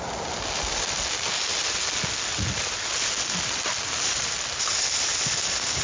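Campfire embers hissing and crackling under chickens roasting on spits, a steady sizzle with a few small crackles that grows louder about four and a half seconds in.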